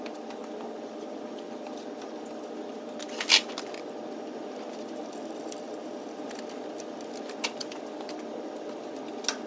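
Steady background hum with three short, sharp clicks of parts being handled in a car's engine bay, the loudest about three seconds in.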